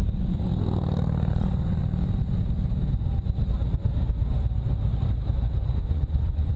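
Harley-Davidson Road Glide Ultra motorcycle on the move, its V-twin engine running under heavy wind buffeting on the microphone. The sound cuts off suddenly near the end.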